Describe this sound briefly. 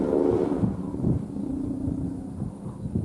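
Humming bow (sendaren) on a kite, its string vibrating in the wind to make a steady, buzzing drone whose pitch wavers.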